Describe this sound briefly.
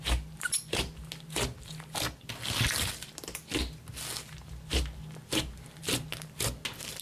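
Clear slime mixed with crushed makeup and glitter being kneaded, pressed and stretched by hand, giving sticky crackles and small pops in clusters.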